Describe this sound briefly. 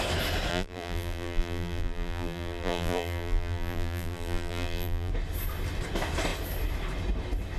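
Passenger train running on the track, a loud steady rumble heavy in the low end.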